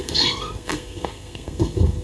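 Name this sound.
kitten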